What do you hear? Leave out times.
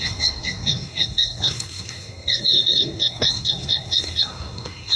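Grey francolin chicks cheeping.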